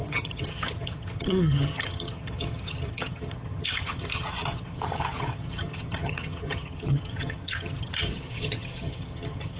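Close-miked eating: biting and chewing fast food, with scattered wet mouth clicks and soft crunches. A short falling vocal sound comes about one and a half seconds in, and a dull thump about six and a half seconds in.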